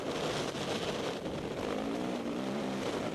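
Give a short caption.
Dirt bike engine ridden hard, revving up and dropping back over and over as the rider accelerates and backs off along the trail, with a constant rush of wind and trail noise underneath.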